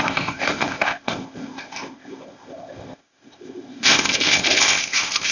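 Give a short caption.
Camp cooking handling sounds.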